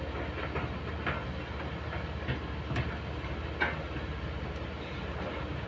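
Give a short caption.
Kobelco crawler excavator's diesel engine running steadily, with scattered clanks and knocks from its steel tracks and bucket working rocky soil.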